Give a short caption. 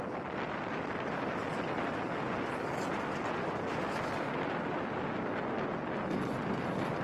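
Cambodian bamboo train (norry) running along the rails: a steady, loud rush of its small engine, wheels on the track and wind on the microphone, with a few clicks.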